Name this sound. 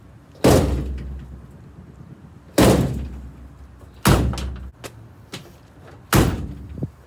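mallet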